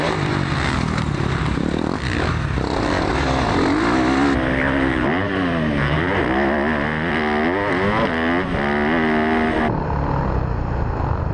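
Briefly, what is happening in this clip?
Motocross dirt bike engine revving hard, its pitch climbing and dropping over and over as the rider accelerates and shuts off around the track. Wind rush on the helmet camera runs under it.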